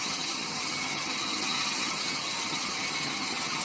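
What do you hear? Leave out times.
Large vertical band saw running and cutting through a wooden slab fed along its table: a steady, continuous high hiss of the blade in the wood over the machine's running noise.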